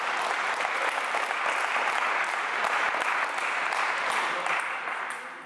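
Spectators applauding a won point in a table tennis match: a burst of clapping that fades out near the end.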